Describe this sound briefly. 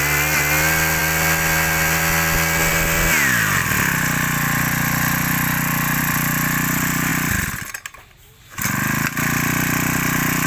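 Makita MEM428X four-stroke brush cutter engine running. It revs up and holds high.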